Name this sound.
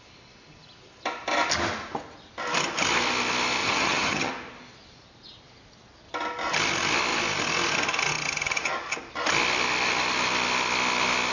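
sewing machine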